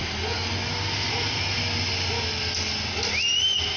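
Terex truck crane's diesel engine running steadily during a lift, under faint workers' voices. A little over three seconds in, a short high whistle-like tone rises and holds for about half a second.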